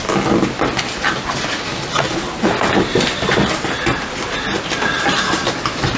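Cardboard tabs being folded up and pressed down by hand: faint, scattered light taps and crinkles of card.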